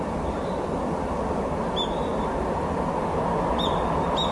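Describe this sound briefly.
Freight train approaching through a tunnel: a low rumble that swells steadily louder as it nears. Short high bird calls repeat over it.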